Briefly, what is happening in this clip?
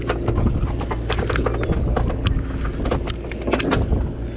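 Boat engine running steadily, with irregular sharp knocks and clicks on deck scattered throughout.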